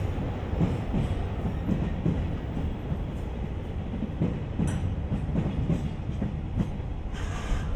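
JR Freight container flat wagons, mostly empty, rolling past over the rails: a steady rumble with irregular knocks and clanks as the wheels pass over the track.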